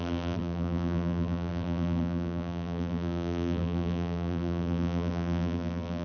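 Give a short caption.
Toro mower's engine running steadily at a constant pitch.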